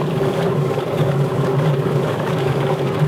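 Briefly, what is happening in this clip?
Yardbird mechanical chicken plucker's electric motor running with a steady hum, the spinning drum tumbling a Cornish Cross carcass against its rubber plucking fingers.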